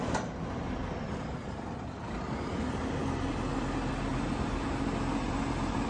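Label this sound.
harvester engine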